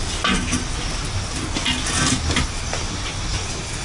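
A few sharp clicks and knocks with light rattling from the metal frame of a pop-up gazebo being handled overhead, the loudest about half a second in and another just before two seconds.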